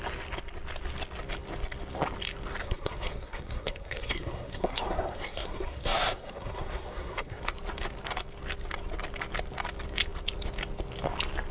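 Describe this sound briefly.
Close-miked biting and chewing of pan-fried dumplings, with many small wet mouth clicks, over a steady low hum.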